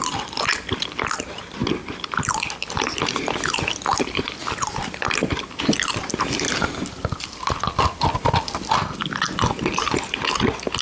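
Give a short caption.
A person biting and chewing candy, a dense run of irregular crunchy clicks with no pause.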